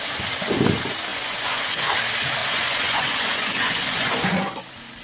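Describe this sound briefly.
Pork frying in hot oil in a wok, a steady sizzle as a metal spatula stirs the pieces.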